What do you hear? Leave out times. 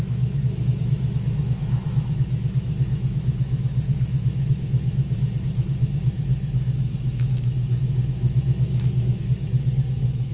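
LS3 V8 in a 1978 Pontiac Trans Am idling steadily during warm-up after a cold start. Its exhaust gives a continuous low, pulsing rumble, with a faint steady high whine above it.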